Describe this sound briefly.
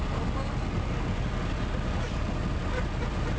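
Cummins ISM diesel engine of an MCI D4500CT motor coach running steadily, heard from inside the cabin with the air conditioning on: a constant low rumble with a faint steady whine above it.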